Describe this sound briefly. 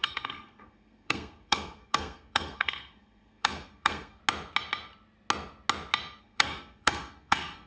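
Blacksmith's hand hammer striking hot steel on an anvil.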